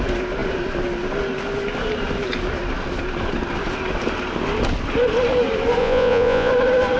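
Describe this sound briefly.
Electric mountain bike's motor whining, its pitch wavering up and down with pedalling effort, over tyre rumble and wind on a dirt trail.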